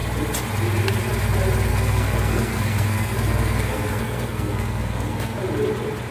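A steady low mechanical hum, like an engine idling, that swells and dips, with two light clicks about half a second and a second in.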